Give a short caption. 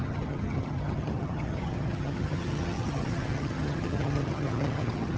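City street traffic.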